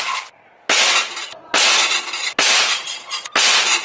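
Five sharp shots a little under a second apart, each with a short bright metallic ring: a Bocap Predator PCP air rifle firing pellets into a steel knock-down paddle target.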